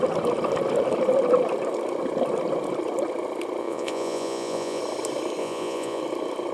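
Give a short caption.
Underwater ambience picked up by a camera in its housing.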